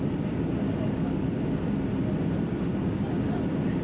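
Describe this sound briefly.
Steady low rumble inside the cabin of an Airbus A320neo in flight: airflow and the drone of its Pratt & Whitney PW1100G engines, even and unchanging.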